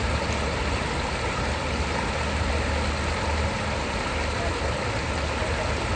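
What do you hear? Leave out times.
Shallow stream flowing over rocks and through a small riffle: a steady, even rush of water.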